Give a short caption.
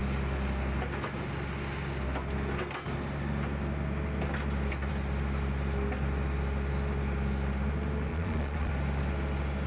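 Hydraulic excavator's diesel engine running steadily under load, heard from the operator's cab, while the bucket digs mud out of a ditch, with a few faint knocks.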